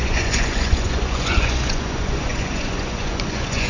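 Kayak paddle strokes in calm water: the blade dips and splashes a few times, and water drips off it, over a steady low wind rumble on the microphone.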